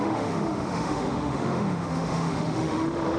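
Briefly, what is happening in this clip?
Dirt modified race cars' V8 engines running at racing speed, the pitch rising and falling again and again as the cars lift and accelerate through the turns and pass by. Several engines overlap the whole time.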